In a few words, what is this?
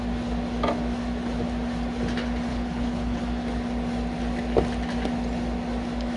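machine hum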